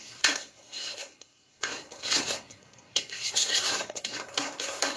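A metal spoon stirring and scraping thick masala fried in oil inside an open pressure cooker, in a run of irregular scraping strokes with a sharp knock about half a second in.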